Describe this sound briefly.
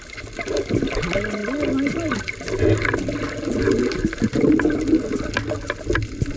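Muffled underwater water noise heard through a submerged camera: irregular bubbling and gurgling that swells and fades.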